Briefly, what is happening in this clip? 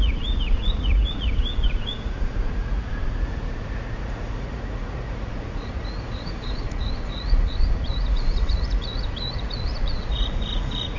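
A songbird sings repeated phrases of quick chirps, several times over, above a low rumble that swells and fades in gusts.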